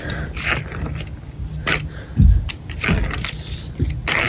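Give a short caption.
Small plastic balls clicking and clattering in a plastic cat toy's ball track as the toy is handled: a faint, irregular series of separate clicks and rattles.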